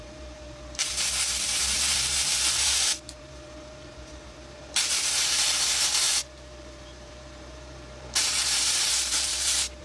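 Flux-core arc welding on thin steel exhaust pipe with a Flameweld MTA1450 multi-process welder: three bursts of arc crackle, each about one and a half to two seconds long, with a fourth run starting at the very end. A faint steady hum runs underneath.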